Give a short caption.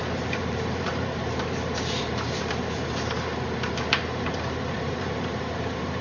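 A steady low hum, like a kitchen fan, with a few faint light ticks as handfuls of string beans are dropped into a stainless-steel pot of broth.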